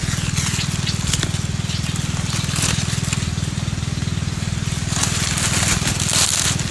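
Dry bamboo leaf litter rustling and crackling as it is disturbed, with scattered crackles and a louder rustle near the end, over a steady low hum.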